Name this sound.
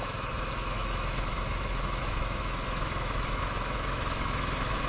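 motorcycle engine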